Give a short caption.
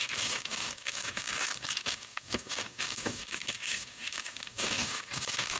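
Plastic packaging crinkling and rustling as hands handle and fold bags, bubble wrap and a mailer on a desk. It goes in fits and starts.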